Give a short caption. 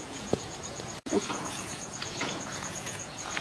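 An insect chirps in a steady, rapid, even pulse, with a few short bird calls.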